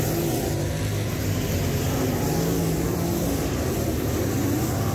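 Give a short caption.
Dirt late model race cars' crate V8 engines running hard on the track: a steady, loud engine drone, with pitch sweeps as cars go by.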